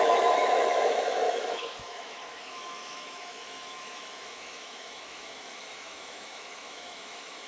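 Handheld ionic hair dryer running: rushing air with a steady thin motor whine. About one and a half seconds in it drops noticeably in loudness and runs on steady and quieter.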